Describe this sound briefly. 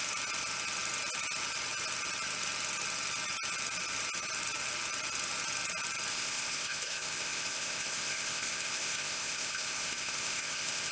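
A steady whirring hiss with a high hum over it, even and unchanging.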